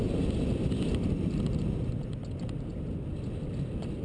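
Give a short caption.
Riding noise on a bicycle-mounted action camera: wind on the microphone and tyres rumbling on asphalt, with scattered sharp clicks from bumps in the road.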